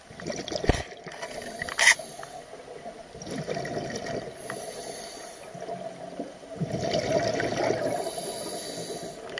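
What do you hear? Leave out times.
Scuba diver breathing through a regulator underwater.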